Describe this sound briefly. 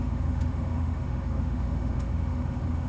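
A steady low hum with several fixed tones above it and scattered faint clicks, unchanging throughout.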